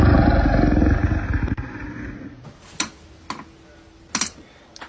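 A loud, low growling roar that dies away about two seconds in, followed by four or five sharp, separate clicks.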